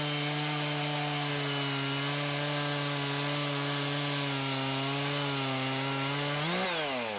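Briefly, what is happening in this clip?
Chainsaw mounted on a chainsaw sawmill ripping lengthwise through a log.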